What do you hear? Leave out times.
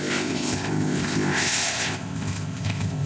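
Lifted mud truck's engine revving under hard throttle.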